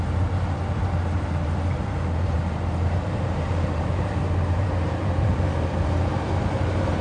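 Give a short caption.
Shantui crawler bulldozer's diesel engine running steadily under load as it pushes a pile of soil, with a deep low drone.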